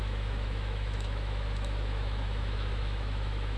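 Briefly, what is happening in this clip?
Steady low electrical hum with hiss, and a few faint computer mouse clicks.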